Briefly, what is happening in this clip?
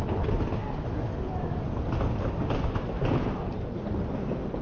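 Busy train-station concourse ambience: a steady low rumble with scattered footsteps and faint crowd voices.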